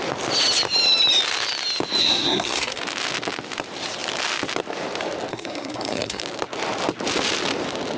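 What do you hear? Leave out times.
Aerial firework shells bursting in quick succession: a dense run of sharp bangs over continuous crackling.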